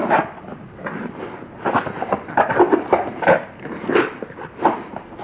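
Cardboard carton being opened by hand: flaps pulled back and packing inserts lifted out, giving irregular rustling, scraping and sharp crackles.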